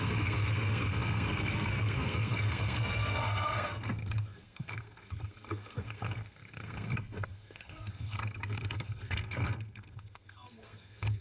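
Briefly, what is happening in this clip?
Electric motor and drivetrain of a Power Racing Series car, a modified Power Wheels ride-on, running at speed with a steady hum and a high whine.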